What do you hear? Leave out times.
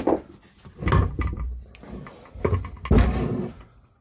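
Metal knocks on a Land Rover Series gearbox as a stuck shaft is tapped to persuade it out of the casing.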